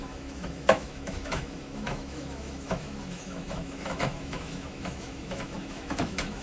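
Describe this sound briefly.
Irregular clicks and light taps of fingers pressing and handling parts on an open power amplifier's circuit board and metal chassis, over a steady low hum.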